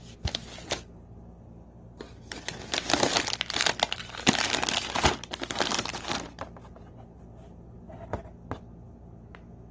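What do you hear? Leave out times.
Cardboard box being torn open along its tear-strip flap, with the plastic wrappers of the instant ramen packets inside crinkling as a hand moves them, in several spells of tearing and rustling.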